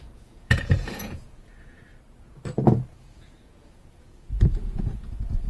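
Metal clinks and knocks as a lever safe lock is handled in and out of a vise on a wooden workbench: a sharp click at the start, a clatter about half a second in and a duller knock about two and a half seconds in, then low rumbling handling noise near the end.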